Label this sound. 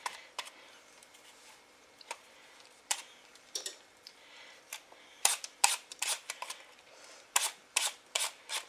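vegetable peeler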